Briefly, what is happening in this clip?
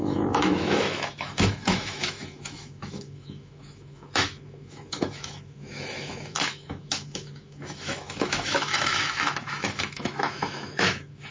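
Plastic clicks, snaps and scraping from the HP Mini 110-3100er netbook's case being handled, as its battery is unlatched and its plastic bottom cover is pried off by hand. Sharp clicks come irregularly throughout, with a couple of longer stretches of sliding, scraping plastic, over a faint low hum.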